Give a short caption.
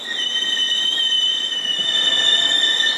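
GO Transit train led by an MP40PH-3C diesel locomotive pulling into the station and its bilevel coaches rolling slowly past close by.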